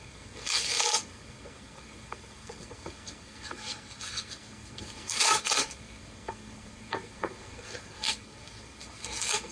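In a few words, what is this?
tape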